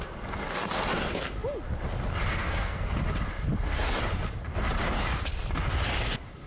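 Skis scraping and hissing over soft, chopped-up snow, swelling with each turn about every second and a half, under a steady rumble of wind on the microphone. The scraping drops away near the end.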